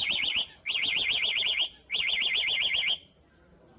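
Black-collared starling mimicking a car alarm: three loud bursts of a fast-warbling siren tone, each about a second long with short gaps, stopping about three seconds in.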